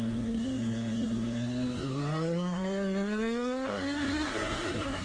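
Triumph Daytona 675R's three-cylinder engine through a full aftermarket exhaust with a Lextek silencer, under way on the road. It holds steady revs, then climbs for about three seconds before the revs drop sharply near the end.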